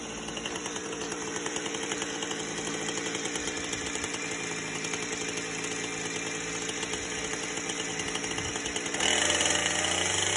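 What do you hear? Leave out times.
Allis-Chalmers D17 tractor engine idling steadily.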